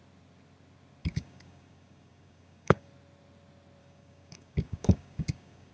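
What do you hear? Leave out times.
Keystrokes on a computer keyboard.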